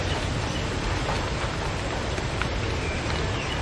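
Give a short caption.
Two cats eating dry kibble off leaf litter: faint scattered crunching clicks over a steady low outdoor rumble, with a few short high chirps in the later part.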